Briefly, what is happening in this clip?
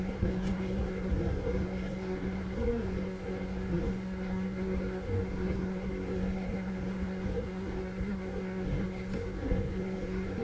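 Steady low machine hum with a faint hiss over it, the room tone of an office, broken only by a few faint clicks.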